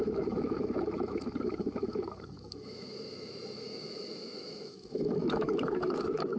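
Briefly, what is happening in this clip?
Scuba diver breathing through a regulator underwater.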